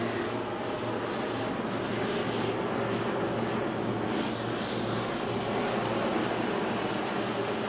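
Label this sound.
gas torch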